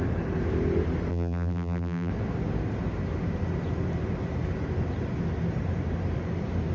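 Steady low engine drone over a wide, even background rumble.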